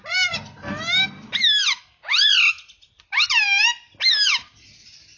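Indian ringneck parakeet giving a string of about seven short, loud squawks, each rising and falling in pitch.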